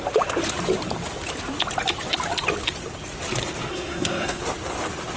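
Shallow pond water splashing and trickling as a cut-open plastic jug is worked through it, with many irregular sharp splashes, the loudest less than half a second in.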